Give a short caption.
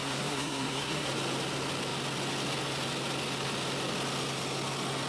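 A helicopter in flight, heard from inside the cabin: a steady, loud drone of engine and rotor with a strong deep hum held at one pitch throughout.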